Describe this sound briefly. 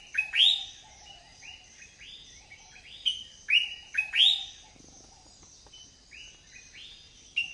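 Birds calling.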